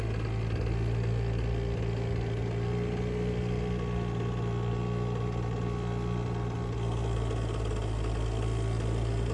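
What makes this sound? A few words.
outboard motor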